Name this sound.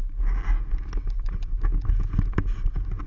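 dirt bike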